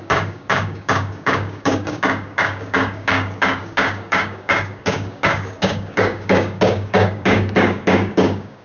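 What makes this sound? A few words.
loom beater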